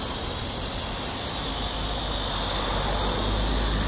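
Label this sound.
cicada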